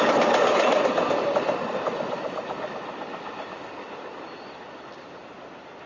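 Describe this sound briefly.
Amtrak passenger train approaching and passing at speed. The locomotive's engine builds up with clicks from the wheels.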